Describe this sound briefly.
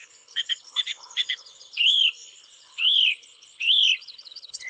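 Several birds singing and calling at once, a dense mix of overlapping chirps and whistles.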